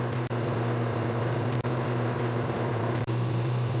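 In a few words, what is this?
lathe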